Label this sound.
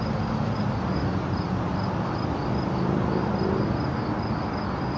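cricket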